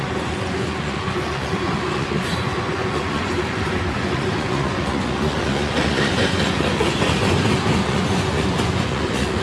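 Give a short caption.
Freight train's tank cars and covered hopper cars rolling past close by, steel wheels clattering over the rail.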